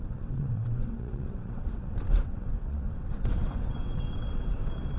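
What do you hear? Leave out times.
Steady low road and engine rumble heard inside a vehicle moving slowly in traffic.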